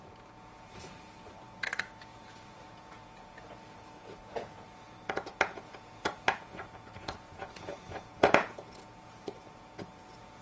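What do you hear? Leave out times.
Small metallic clicks and taps of a precision Phillips screwdriver and tiny screws on an iPhone 5's metal connector shield, coming irregularly.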